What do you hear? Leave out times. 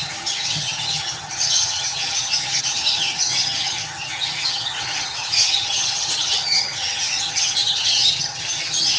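Oiled paratha sizzling as it fries on a hot iron tawa.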